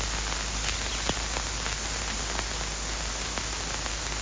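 Steady hiss and low hum of an old 1980s television recording's soundtrack, with a few faint ticks.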